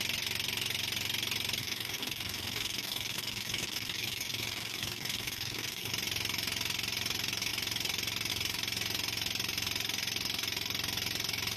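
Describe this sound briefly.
Towing motorboat's engine running steadily at speed, with a constant loud hiss of rushing water and wind over it.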